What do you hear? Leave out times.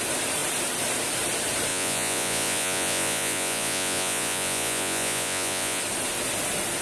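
Heavy tropical rain falling steadily on clay-tile roofs and banana leaves, with water streaming off the eave.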